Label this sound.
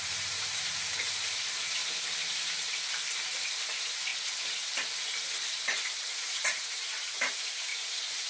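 frying chicken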